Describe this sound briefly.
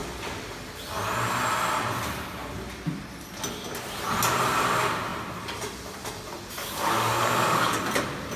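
Automatic weighing and vacuum packing machine running through its cycle.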